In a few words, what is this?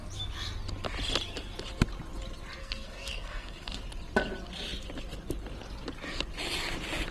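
pouring water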